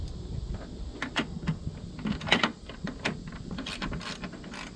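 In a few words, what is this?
ratchet wrench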